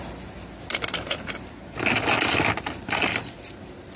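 Lumps of lava rock clicking and scraping against each other and the terracotta pot as they are shifted by hand: a couple of light clicks, then two short bouts of clattering.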